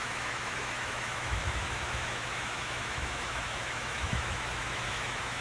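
Steady rushing hiss of aquarium pumps and circulating water, with a faint low hum underneath. Soft low thumps come about a second in and again about three and a half seconds in.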